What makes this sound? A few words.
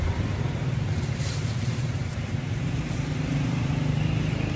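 plastic bag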